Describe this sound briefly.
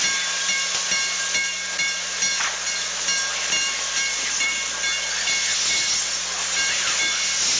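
A steady hiss with frequent irregular clicks and crackles, over a constant low hum and a few faint steady high tones.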